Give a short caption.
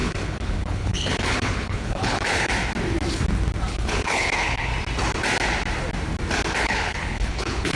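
Squash rally.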